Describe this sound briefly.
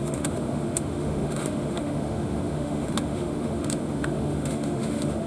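Two cats crunching dry kibble from food trays: many small, irregular, sharp crunches. Under them runs a steady mechanical hum with a few fixed tones.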